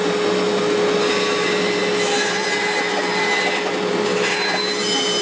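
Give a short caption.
Bandsaw running and cutting a circle out of a wooden board.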